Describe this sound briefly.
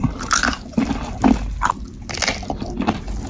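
Close-miked eating: a person biting and chewing bone-in meat, with many irregular sharp crunches.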